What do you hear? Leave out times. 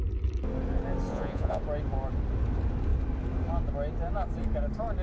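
Heavy wind rumble buffeting a bicycle-mounted action camera as it rolls down a road.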